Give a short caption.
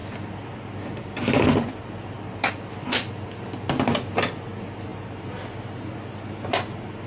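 Handling noise on a workbench as an analog multimeter and its test leads are set up: a scattered series of clicks and knocks.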